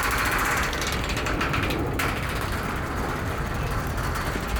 London Borough of Hammersmith and Fulham, Greater London, UK - Railings
Binaural recording of the railings surrounding the tennis court at Brook Green Park, London.
1 June 2013, 16:43